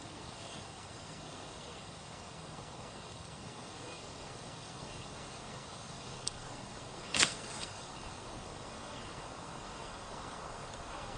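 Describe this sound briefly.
Sharp cracks of wood.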